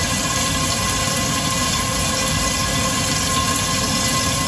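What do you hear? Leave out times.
Chicken pieces sizzling in olive oil under the lid of a covered frying pan, a steady hiss as the chicken cooks and browns, with a faint steady hum beneath it.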